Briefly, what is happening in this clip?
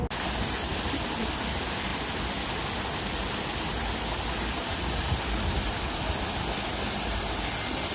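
Small artificial rock waterfall splashing into a pool.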